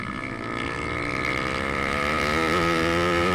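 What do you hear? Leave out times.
Pit bike engine revving hard on a dirt track, its pitch climbing and dropping again and again as the rider accelerates and backs off.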